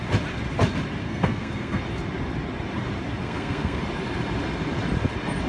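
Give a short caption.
Passenger train rolling along, heard from on board: a steady rumble of wheels on the rails with irregular clacks as the wheels pass over rail joints.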